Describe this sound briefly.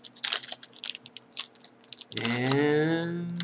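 Crinkling and crackling of a trading card pack's wrapper and plastic card sleeves being handled, in many short sharp crackles.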